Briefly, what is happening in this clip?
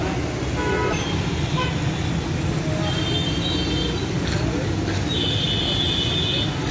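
Busy street traffic: motorbikes, auto-rickshaws and cars running past in a steady rumble, with many short vehicle horn toots scattered throughout and voices from the roadside crowd.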